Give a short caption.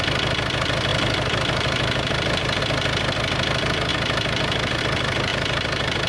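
UTB-Fiat 445 DT tractor's diesel engine idling steadily with a knocking diesel clatter, still cold shortly after a start in freezing weather.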